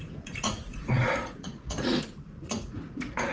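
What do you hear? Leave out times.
A fork and spoon clinking and scraping against a ceramic plate of spicy noodles as they are twirled and scooped, with short eating noises in between.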